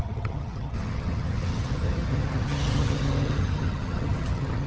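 A heavy road vehicle's engine running close by, a steady low rumble that grows louder about a second in, with a hiss that swells and fades in the middle.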